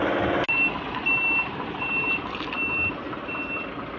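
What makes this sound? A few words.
truck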